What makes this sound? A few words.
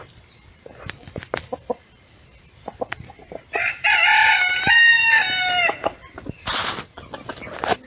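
chicken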